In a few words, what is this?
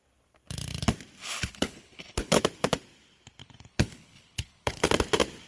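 pops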